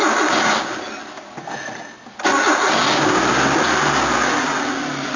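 1989 Ford Laser (Mazda 323) carburetted four-cylinder engine cranked by the starter for about two and a half seconds, then catching and running at a high fast idle on the choke.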